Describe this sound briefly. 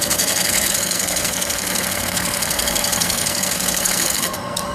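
A Robert Sorby 1-inch scraper with a fresh burr scraping the outside of a spinning wooden bowl on a wood lathe, a fast, even pulsing hiss of the cut.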